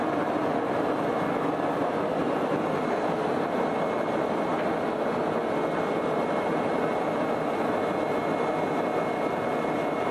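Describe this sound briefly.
Webster & Bennett EM 72-inch vertical borer running under power with its table turning: a steady machine drone with a constant thin high whine.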